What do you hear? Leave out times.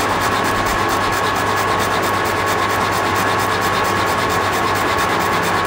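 Nut slot file rasping back and forth in a string slot of a 1970 Fender Jazz Bass's nut, deepening the slot for a lower string height.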